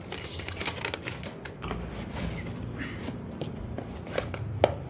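Cardboard parcel and paper packing being torn open and crumpled by hand, rustling with scattered small clicks and one sharper click about four and a half seconds in.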